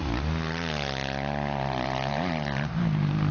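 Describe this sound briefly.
Motocross dirt bike engines revving, the pitch climbing and dropping again and again with throttle and gear changes as bikes ride past.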